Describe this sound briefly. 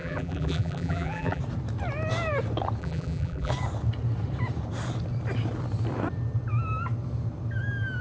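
Dog whining.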